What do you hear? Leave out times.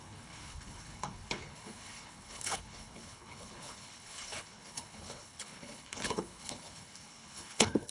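Pliers working an old, rusted exhaust clamp under a car: irregular metal clicks, taps and knocks, with the loudest cluster late on.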